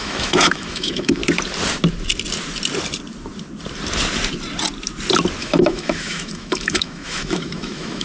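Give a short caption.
Handling noises from a small fishing cooler and tackle: rustling, scraping and irregular clicks.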